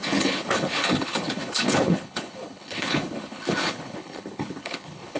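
Panels and upholstery of a campervan's rock 'n' roll bed being handled: two sharp knocks about a half and one and a half seconds in, then softer bumps and rustles fading toward the end.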